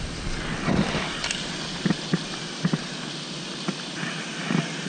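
A baitcasting reel being cranked on a retrieve after a cast: faint handling noise with a few scattered light clicks at irregular intervals.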